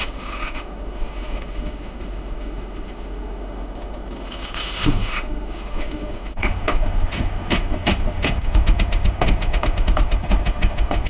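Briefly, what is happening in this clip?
Cleaver cutting a large green onion on a wooden cutting board.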